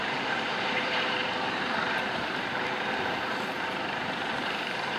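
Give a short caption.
US Coast Guard MH-65 Dolphin helicopter flying low, its twin-turbine engines and rotor giving a steady, dense running noise.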